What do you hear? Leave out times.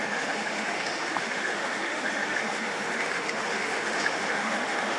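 Steady trickle of running water from the creek.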